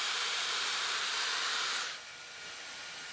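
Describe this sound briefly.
Chainsaw cutting into a block of ice, a steady running whine.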